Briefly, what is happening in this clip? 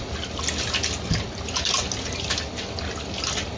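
Kitchen tap running into a stainless-steel sink while soaked white fungus is rinsed in a plastic colander.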